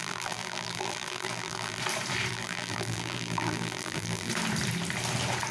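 Potato sticks sizzling in hot oil in a frying pan: a steady sizzle dotted with many small crackles.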